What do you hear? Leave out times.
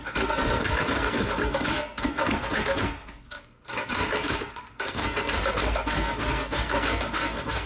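Peeled cassava root grated by hand on a stainless steel box grater over a steel bowl.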